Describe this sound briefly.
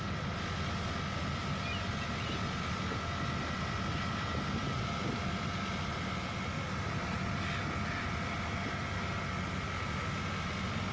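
Boat's engines running steadily: a constant low rumble with a steady high whine on top, mixed with wind noise.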